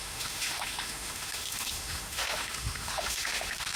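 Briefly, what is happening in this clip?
Bare hands squelching and sloshing through mud and shallow muddy water, with irregular splashes and wet slaps as the mud is dug through.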